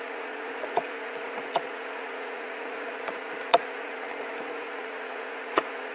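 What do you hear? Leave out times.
Steady microphone hiss with a low electrical hum, and a few scattered sharp clicks.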